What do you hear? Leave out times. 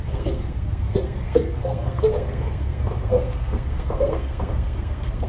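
Amplified plant material worked by hand through a contact microphone and loudspeakers: irregular small clicks, pops and dripping, squishy sounds over a steady low amplifier hum.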